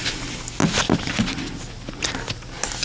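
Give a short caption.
Scattered light clicks and taps of handling at the sewing machine's hook area.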